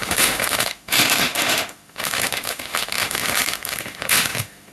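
Clear plastic parts bag crinkling as it is handled and shaken out, with small plastic K'nex pieces clicking as they drop onto the pile on a wooden table. Two brief lulls come in the first two seconds, and there is one sharper click a little past four seconds in.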